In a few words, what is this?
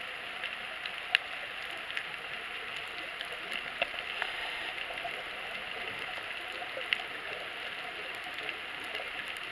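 scuba bubbles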